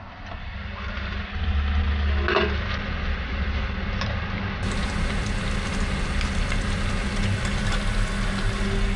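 Water boiling in a stainless steel pot with choy sum in it, bubbling steadily as a spatula stirs the greens. A single sharp metal clink sounds about two seconds in, the spatula striking the pot.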